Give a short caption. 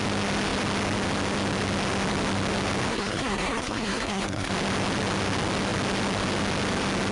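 Radio-controlled model plane's motor and propeller droning steadily, heard from a camera on board in flight, under a loud rush of wind noise.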